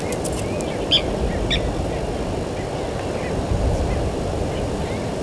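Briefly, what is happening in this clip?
Wild birds calling.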